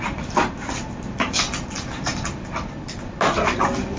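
A pen tip scraping and poking at the packing tape of a small cardboard box to slit it open, a series of short scratches and ticks, the loudest about three and a half seconds in.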